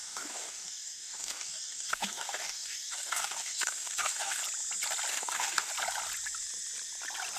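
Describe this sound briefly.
Water splashing and sloshing in short, irregular bursts, with a steady high hiss behind it.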